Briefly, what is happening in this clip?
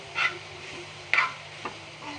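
A spoon stirring grated coconut roasting in a pan with a little oil.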